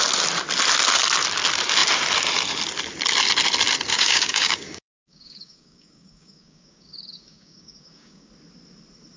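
Plastic instant-noodle wrapper crinkling and tearing in bursts as a Maggi packet is handled and opened, cutting off abruptly about four and a half seconds in to quiet with a faint high steady tone and two brief high chirps.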